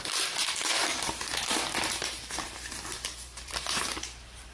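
Foil wrapper of a 2012 Topps Gypsy Queen baseball card pack crinkling in the hands as it is handled and opened, in irregular bursts that are densest in the first two seconds and sparser after.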